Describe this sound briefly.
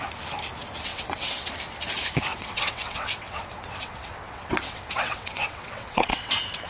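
A bulldog playing at a tetherball, its noises mixed with scuffling and crackling in dry leaves and many sharp knocks and taps.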